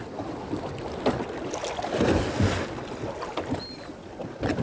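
Water sloshing against a boat's hull, with wind noise on the microphone and a louder surge of noise a little after two seconds in.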